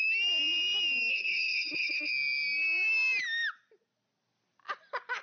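Several children screaming together as loud and high as they can: one piercing, steady high scream on top, with lower wavering voices beneath, held about three and a half seconds before cutting off. About a second later come short bursts of voices.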